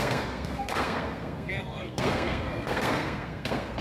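About five loud, sharp firecracker bangs at uneven spacing, each with a short echo, amid crowd voices.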